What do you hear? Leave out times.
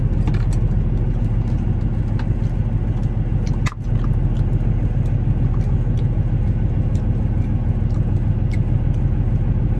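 Steady low rumble of a semi truck's engine idling, heard inside the cab, with a few light clicks.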